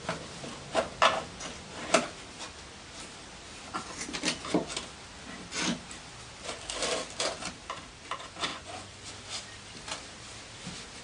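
Hands pressing and rubbing marine carpet down onto a glued plywood console, irregular scuffs of the carpet with light knocks of the wooden frame.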